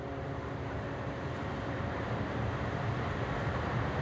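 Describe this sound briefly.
Steady outdoor urban night ambience fading in from silence: a continuous low rumble with a hiss over it.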